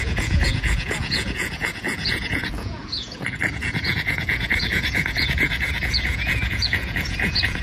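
A pug panting steadily and rhythmically through its open mouth, cooling itself in the summer heat; the panting breaks off briefly about two and a half seconds in, then resumes.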